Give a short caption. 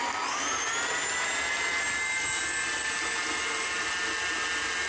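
Tilt-head stand mixer running with its flat beater, beating egg into creamed butter and sugar in a glass bowl. The motor whine rises as it spins up, holds steady.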